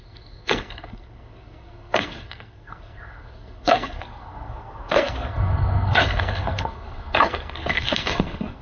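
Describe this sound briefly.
Sticks of firewood being snapped by hand.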